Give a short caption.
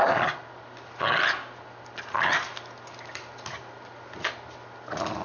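Small dog growling in play while tugging on a rope toy: a few short growls.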